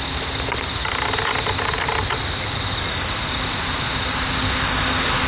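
Night insects, likely crickets, keep up a steady high-pitched trill, with a few sharp clicks in the first half. A low rushing noise slowly builds near the end.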